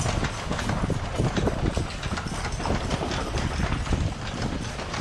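A carriage horse's hooves clip-clopping on the asphalt street as it pulls the carriage, many quick strikes over a steady low rumble.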